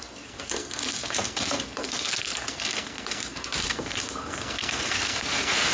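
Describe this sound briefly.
Rapid, continuous clicking and scraping of metal kitchen utensils working in a pot.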